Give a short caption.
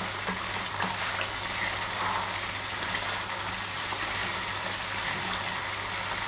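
Thick chili sambal bubbling and spitting steadily as it cooks down in a pan, still driving off its water, with a spoon stirring through it now and then. A steady low hum runs underneath.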